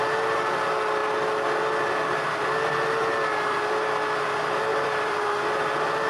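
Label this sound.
electric drill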